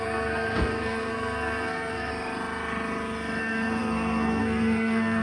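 Hydraulic baling machine's power unit running with a steady, even hum. There is a single short knock about half a second in, and the hum grows a little louder about two and a half seconds in.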